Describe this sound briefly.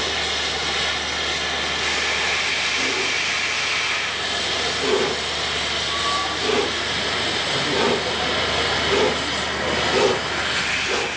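Steam locomotive blowing off steam with a loud hiss.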